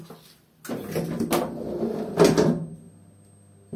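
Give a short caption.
Folding car doors of an old traction elevator being worked by hand: single clunks.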